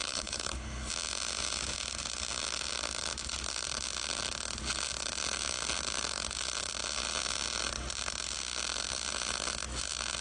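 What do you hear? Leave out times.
Lincoln 140 MIG welder running a bead on steel.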